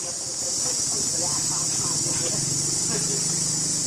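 Insects droning in a steady, unbroken high-pitched buzz, with faint distant voices underneath.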